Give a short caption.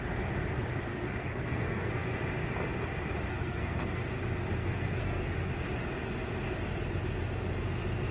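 A training ship's engine running with a steady low rumble as it moves slowly in to berth.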